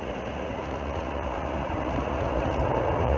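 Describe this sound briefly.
Jet noise from a Boeing C-17 Globemaster III's four Pratt & Whitney F117 turbofan engines as the aircraft touches down and rolls out on a snow runway. The rushing jet sound with a low rumble grows steadily louder throughout.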